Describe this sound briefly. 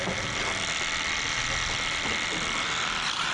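Handheld electric clippers running steadily as they cut through the long hair of a cow's tail switch.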